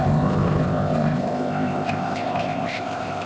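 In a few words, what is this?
go-kart engine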